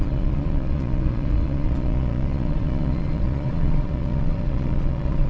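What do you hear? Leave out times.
Valtra N91 tractor's diesel engine running steadily under way, heard from inside the cab.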